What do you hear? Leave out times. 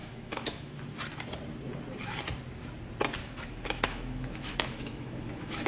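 Playing cards being picked one by one off piles on a felt-covered table and laid onto a stack: faint, irregular light card clicks and slaps.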